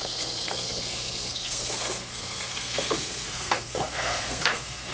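Outdoor background ambience: a steady hiss with faint high chirps and a few scattered clicks, dropping away near the end.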